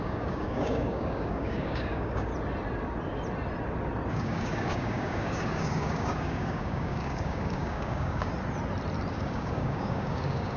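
Steady outdoor background noise with a heavy low rumble and a few faint knocks.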